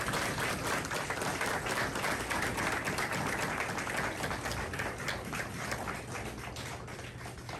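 A room of people applauding: many hands clapping in a loud, dense patter that eases off slightly toward the end.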